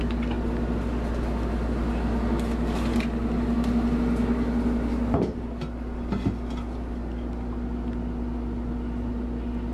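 Steady hum of a kitchen appliance. About five seconds in there is a short clatter, and a second click follows a second later as a ceramic plate used as a lid is handled on a steel pot.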